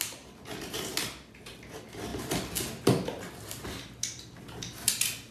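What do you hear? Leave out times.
Utility knife slicing through packing tape on a cardboard box: irregular scraping, rasping and crackling of tape and cardboard, with short sharp knocks as the box is handled.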